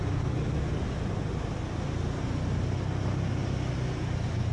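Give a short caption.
Approaching electric freight locomotive and its train, heard as a steady low hum and rumble.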